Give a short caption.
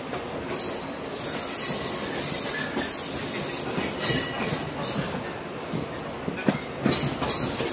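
Wheels of a Shinano Railway Series 115 electric train squealing in short, high-pitched spells and clicking over the rails as it runs through a many-tracked station approach, heard from inside the carriage.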